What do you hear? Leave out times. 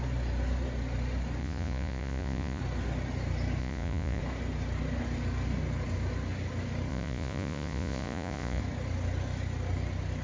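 Narrowboat engine running steadily at cruising speed, a continuous low drone.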